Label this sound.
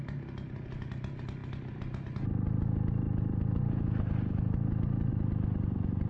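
chainsaw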